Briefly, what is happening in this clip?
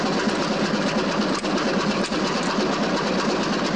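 A train running, heard from inside its cab: a loud, steady engine drone and rattle with wheel clatter.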